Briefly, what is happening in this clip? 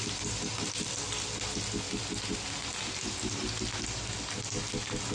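Sliced onions sizzling in hot ghee and oil in a pan, with a steady crackle of small pops over a low hum.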